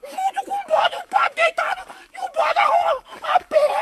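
Men's voices talking excitedly over one another; only speech is heard.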